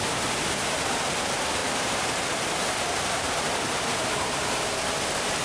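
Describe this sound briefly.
Steady, even rushing hiss of water from the Cloud Forest dome's indoor waterfall and fog-misting nozzles.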